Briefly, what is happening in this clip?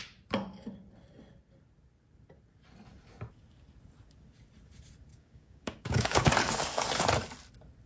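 Kitchen handling sounds of pour-over coffee gear: a few sharp clinks and knocks of metal against glass and counter as a stainless mesh filter and kettle are set down.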